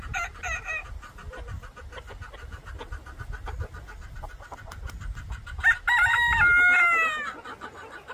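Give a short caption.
Rooster crowing.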